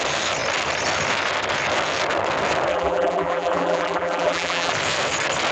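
Strong wind rushing steadily over the microphone, easing briefly near the end.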